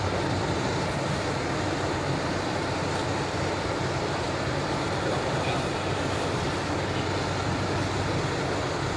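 Steady road noise inside a moving car on a wet highway: tyres hissing on the rain-soaked asphalt over a low, even hum of the engine and drivetrain.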